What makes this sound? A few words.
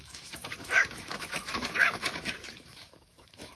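dog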